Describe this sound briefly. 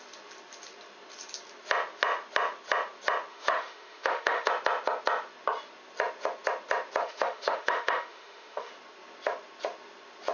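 Chinese cleaver mincing garlic on a wooden chopping board.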